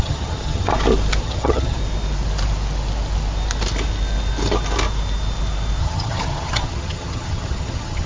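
Long chopsticks clicking and tapping against the wok rim and a wooden plate while fried scorpions are lifted out of the oil: a few scattered sharp taps over a steady low background rumble.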